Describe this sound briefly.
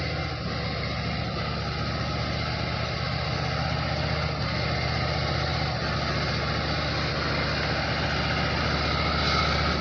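A truck engine running steadily: a low, even hum under a broad hiss, with no change in pitch.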